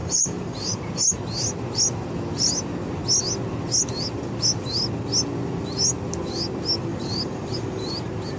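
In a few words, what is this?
bird chick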